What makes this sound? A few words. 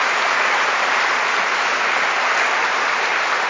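audience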